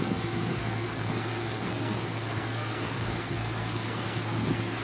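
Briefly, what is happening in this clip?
Carver motor yacht's engines running steadily underway, a constant low drone heard from on board.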